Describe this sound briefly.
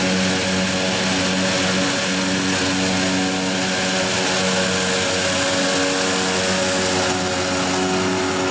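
Self-propelled hay mower's 500 hp John Deere diesel engine running at a steady speed while its three Case IH RD163 disc mowers spin and cut, a steady engine hum under a loud hiss.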